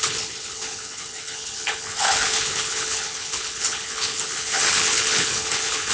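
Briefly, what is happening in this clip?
Sliced onion sizzling in hot coconut oil in a kadai.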